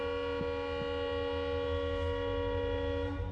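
Train horn sounding one long, steady blast of several tones together, breaking into short toots about three seconds in, over the low rumble of the train pulling out of the station: the departure signal.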